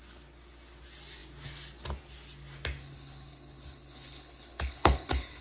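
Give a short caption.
Sharp knocks and thumps on a granite countertop as pie dough scraps are pressed into a ball by hand and a rolling pin is picked up.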